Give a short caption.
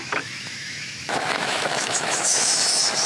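Wood campfire crackling with scattered sharp pops.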